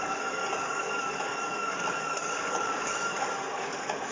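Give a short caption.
Pocket-tissue automatic packing line running.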